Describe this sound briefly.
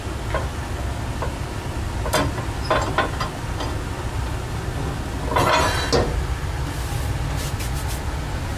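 Scattered clicks and knocks of a metal clamp and lab glassware being handled.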